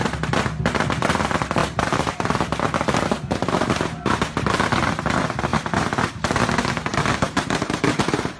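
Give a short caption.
Strings of firecrackers going off in a continuous rapid crackle of bangs.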